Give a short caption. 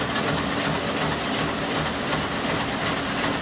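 Buhrs ITM W+D BB600 servo-driven envelope inserting machine running, its feeders and inserting section cycling with a fast, even mechanical clatter.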